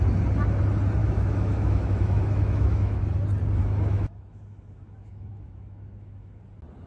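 City street background: a steady low traffic drone with the voices of people around. It cuts off abruptly a little past halfway through, giving way to a much quieter street background.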